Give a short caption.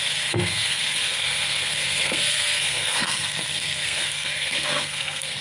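Chicken pieces and chicken feet sizzling in a wok of spice-paste sauce with a little water just added, stirred with a plastic spatula that scrapes and taps against the pan.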